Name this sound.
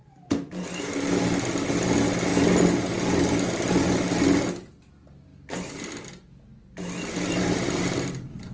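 sewing machine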